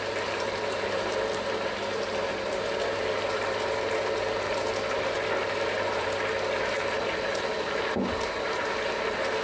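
Pot of beef and oxtail in broth boiling on the stove, a steady bubbling hiss, with one brief thump about eight seconds in.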